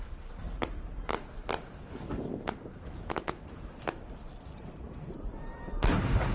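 A No. 10 (about 30 cm) aerial firework shell in flight: short sharp pops and cracks from the small effects fitted to its rising tail, then, about five and a half seconds in, the shell's main burst as a much louder bang. The bang is followed by a long low rumbling echo.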